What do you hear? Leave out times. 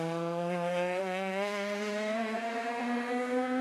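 Peugeot rally car engine passing close: the note falls as the car slows into the bend, with a brief high tyre squeal.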